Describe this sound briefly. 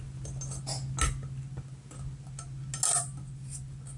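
Metal lamp hardware being handled and fitted together, the wire harp going onto its saddle over the brass socket.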